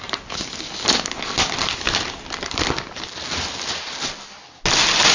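Plastic courier mailer bag crinkling and crackling as it is cut open with scissors and the plastic-wrapped contents are pulled out. It fades out about four seconds in, then the crinkling resumes suddenly, louder.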